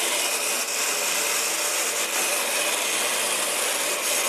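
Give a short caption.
Small electric gear motors of two tethered hobby robots whirring steadily while the robots drive and push against each other, a continuous mechanical whine with no pauses.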